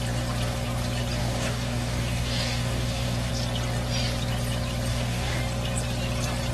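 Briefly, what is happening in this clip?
Aquarium filter running: water trickling and splashing steadily over a constant low mechanical hum.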